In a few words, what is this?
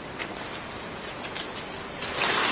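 insect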